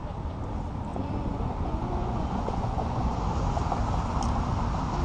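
Outdoor background noise: a steady low rumble with faint distant voices, and two light clicks near the end.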